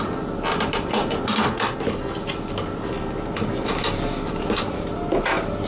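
Sharp handling clicks and knocks of metal cable terminals and a red plastic terminal cover being fitted at a battery cable connection: a quick cluster of clicks about a second in, then scattered lighter ticks, over a steady background hum.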